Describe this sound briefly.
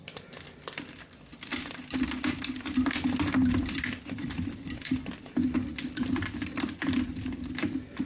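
Reformed gym chalk being crushed by hand, crumbling and crunching.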